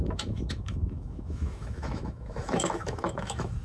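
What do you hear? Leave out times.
A series of irregular metallic clicks as brass .375 H&H cartridges are pressed into the magazine of a stainless Winchester Model 70 bolt-action rifle.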